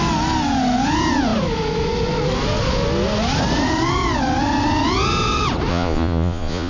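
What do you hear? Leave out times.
FPV quadcopter's brushless motors and propellers whining.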